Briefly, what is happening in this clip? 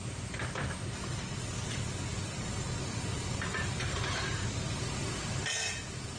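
A metal ladle scooping in a stainless steel cooking pot, knocking against the pot several separate times.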